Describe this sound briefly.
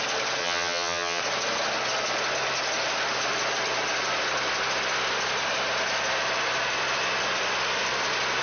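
Tractor diesel engine running steadily under load, driving a round baler that is picking up and baling rice straw.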